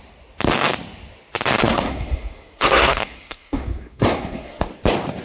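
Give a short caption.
Consumer fireworks battery (multi-shot cake) firing shot after shot.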